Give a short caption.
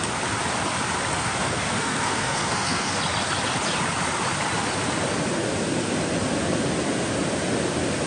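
Small rocky stream running over stones.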